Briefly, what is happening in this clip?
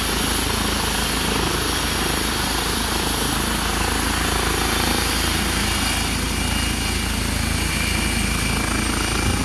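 Airbus H135 (EC135) air ambulance helicopter running on the ground before lift-off.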